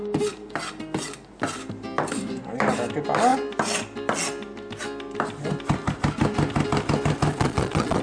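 Chef's knife chopping fresh cilantro on a wooden cutting board: a run of quick knife strikes against the board. The strikes are uneven at first, then settle into a fast, even rhythm of about four to five a second from about halfway through.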